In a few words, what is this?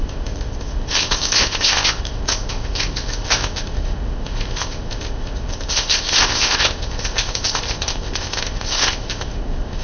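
card pack wrapper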